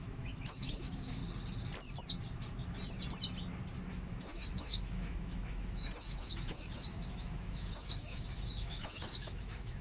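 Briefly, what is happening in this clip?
White-eye (pleci) giving its 'double' call.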